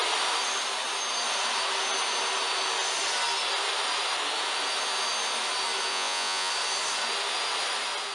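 DeWalt DWE7491RS 10-inch jobsite table saw running at full speed with a steady high whine while a plywood crosscut sled is pushed through the blade. Near the end the saw is switched off and the sound dies away as the blade spins down.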